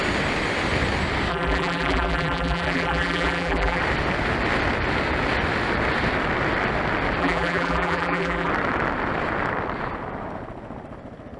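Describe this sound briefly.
Wind rushing over the microphone and a Kawasaki KLR650's single-cylinder engine while riding.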